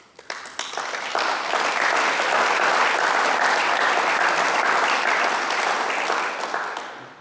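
Audience applauding. The clapping builds up over the first second or so, holds steady, and dies away near the end.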